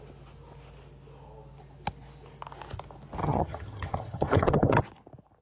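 Handling noise from a phone: fingers rubbing and knocking against the phone's microphone as it is picked up and turned, a scatter of clicks and rustles loudest about three and a half to four and a half seconds in, then the sound cuts out abruptly.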